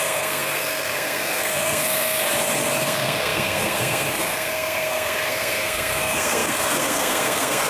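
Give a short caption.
A Ballorex CW130 2300-watt electric pressure washer running under load, its motor giving a steady whine while its high-pressure jet of water hisses and spatters against the car's glass and body panels.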